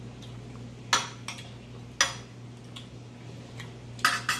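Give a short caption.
Metal forks and spoons clinking and scraping against dinner plates during a meal: scattered light taps.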